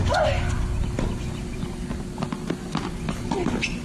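Sharp knocks of a tennis ball and players' footsteps on an outdoor hard court, scattered at first and then coming quickly, about three a second, in the last second and a half. A thump with a short low rumble opens it, followed by a brief higher-pitched sound.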